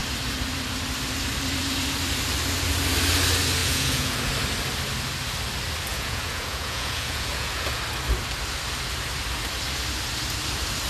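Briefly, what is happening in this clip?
Steady rain falling on concrete and grass, an even hiss.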